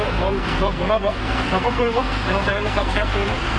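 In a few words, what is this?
truck engine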